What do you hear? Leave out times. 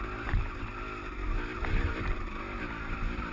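KTM dirt bike engine running under varying throttle as it rides a rough trail, with repeated knocks and jolts from the bumps and wind buffeting the camera microphone.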